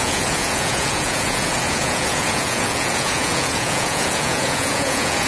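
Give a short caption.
Heavy rain pouring steadily onto a street and rooftops, a dense even hiss.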